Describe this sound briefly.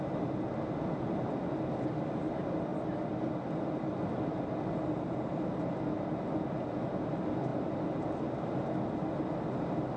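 Steady jet cabin noise inside a Boeing 737-500: the drone of its CFM56-3 turbofans and rushing airflow, heard at a window seat beside the engine as the airliner descends toward landing.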